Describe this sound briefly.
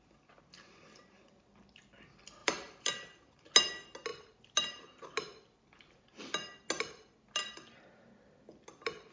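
Metal spoon clinking and scraping against a glass serving bowl and glass plate.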